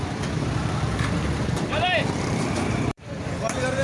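Busy street noise with a steady low vehicle rumble and scattered voices, and a short rising-and-falling shout about two seconds in. The sound cuts out abruptly near the end and comes back with a couple of sharp knocks.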